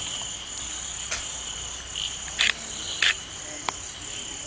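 Insects trilling steadily, a faint high-pitched drone, with a few short sharp clicks scattered through the middle.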